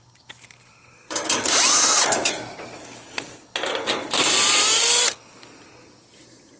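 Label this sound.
cordless drill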